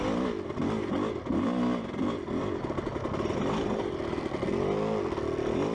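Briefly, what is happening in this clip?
Off-road dirt bike engine running hard on a trail, its pitch rising and falling continuously as the throttle is rolled on and off, with rough low rumble from the ride.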